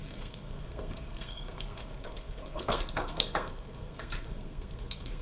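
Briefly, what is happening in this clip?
Hot oil in an electric deep fryer at 375°F sizzling and crackling around an all-beef skinless hot dog just lowered into it in the fryer basket. Scattered sharp pops run throughout.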